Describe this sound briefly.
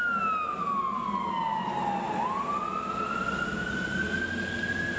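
Fire engine siren in a slow wail.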